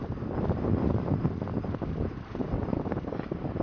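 Sportfishing boat's engine running, with wind buffeting the microphone.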